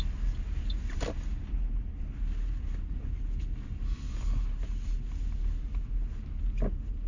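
Car driving on a wet road, heard from inside the cabin: a steady low rumble of engine and tyres, with two short, higher sounds about a second in and near the end.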